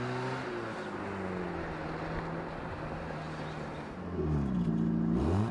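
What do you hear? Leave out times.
Fiat Uno's 1.0 FIRE four-cylinder petrol engine pulling away under acceleration.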